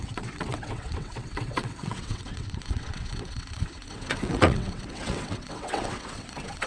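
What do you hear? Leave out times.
Light knocks and rattles of a plastic jerry can and fuel hose being handled in a small aluminium boat, over a steady low rumble.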